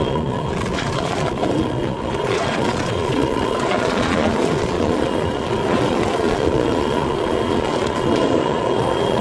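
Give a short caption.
Vincent shredder-screw press running steadily with a constant whine, its screw and breaker bar crushing produce waste, including celery in a plastic bag, with irregular cracks and crunches.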